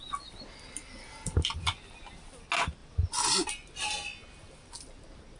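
Scattered clinks and knocks of dishes and serving utensils as a meal of rice and lentils is dished out, with the loudest clink a little under three seconds in and a short scrape just after it.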